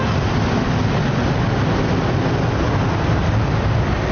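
Steady noise of busy street traffic, with a low rumble of passing engines.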